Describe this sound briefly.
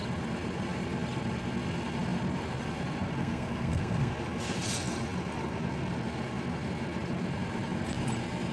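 A moving car's engine and tyre noise heard from inside the cabin, a steady low rumble.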